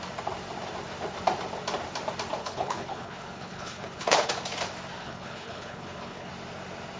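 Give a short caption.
Kitchen cooking sounds: a steady low appliance hum.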